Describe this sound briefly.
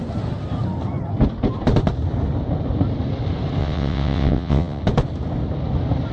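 Aerial firework shells bursting in an irregular series of sharp bangs over a continuous low rumble.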